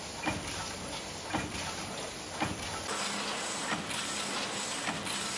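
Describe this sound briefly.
Tinplate cut-to-length shearing line running.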